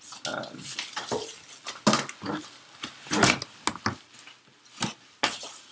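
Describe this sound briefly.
Styrofoam packing and a cardboard box being handled as a boxed appliance is unpacked.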